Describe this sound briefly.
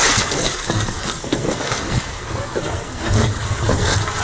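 Moving river water rushing and splashing around an open canoe, with wind buffeting the microphone in a low rumble: a steady, noisy rush.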